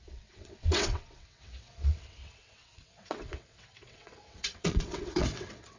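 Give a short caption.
A metal spoon scraping and knocking against a stainless steel pot while stirring and scooping sugar-coated popcorn, in several short clattering bursts with quiet gaps between them.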